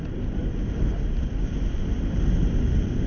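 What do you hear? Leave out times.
Wind buffeting the camera microphone from the airflow of a paraglider in flight.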